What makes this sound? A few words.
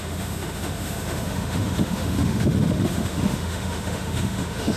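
combine harvester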